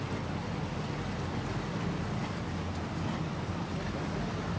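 Steady outdoor wind and water noise, heaviest in a low rumble, with wind buffeting the microphone and no distinct events.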